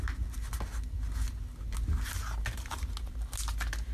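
Paper letter stickers being pressed onto a journal page and handled on their sticker sheet: scattered light clicks, taps and paper rustles, with a sharper click about three and a half seconds in.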